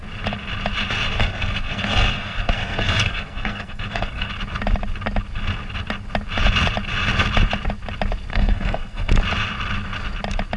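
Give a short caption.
Bicycle riding over a rough gravel and rock track: a constant rumble of tyres on stones, with rapid rattling and knocking from the bike as it jolts over the bumps.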